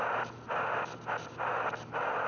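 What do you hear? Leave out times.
Shortwave static from a portable cassette radio with a broken antenna: a loud hiss that cuts out briefly again and again.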